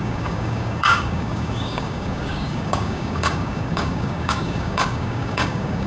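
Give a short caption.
Small metal oil cup clicking against a thin plastic jar lid as it is fitted and twisted into the lid's drilled hole.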